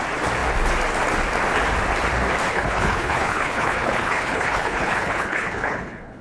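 Audience applauding, steady and then dying away about six seconds in.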